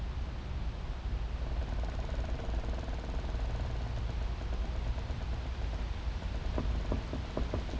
poplar woods, Drava river, Slovenia - creaks, winds, distant traffic hum
tiny area between old river bed and the canal, with still water in the middle, encased with old poplar trees